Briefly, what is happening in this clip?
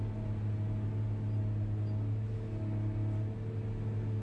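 New Holland RG140B motor grader's diesel engine running steadily: a constant low drone, with fainter higher tones wavering on top.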